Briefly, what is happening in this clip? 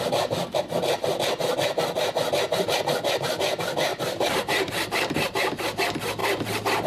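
Carcass saw (a fine-toothed backsaw) cutting dovetails in a softwood 2x6, with quick, steady back-and-forth strokes.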